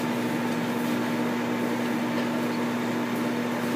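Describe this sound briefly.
Microwave oven running on high: a steady, fairly quiet hum with a few held tones that do not change.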